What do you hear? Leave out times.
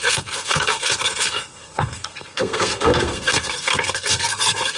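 Hand tool rasping on bamboo in rapid repeated strokes, as in sawing or filing it down, with a few short pauses.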